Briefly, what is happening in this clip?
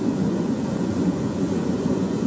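Two-burner propane forge running, both burners making a steady rushing roar with a high hiss.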